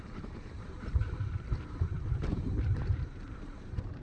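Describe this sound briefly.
Mountain bike ridden fast along dirt forest singletrack: wind buffeting the camera microphone.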